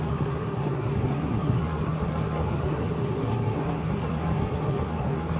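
Truck engine running steadily while driving at road speed, a low, even drone heard from inside the cab.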